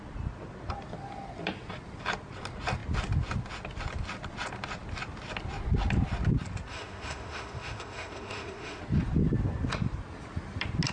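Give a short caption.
Rapid light mechanical clicking as a Shimano Dura-Ace road pedal is spun by hand onto the crank arm with an 8 mm hex key in its axle.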